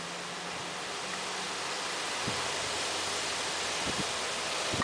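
Steady rushing noise of a thunderstorm, growing a little louder, with a few faint knocks.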